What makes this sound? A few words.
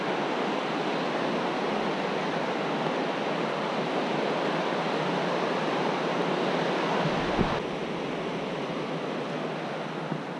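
river rapids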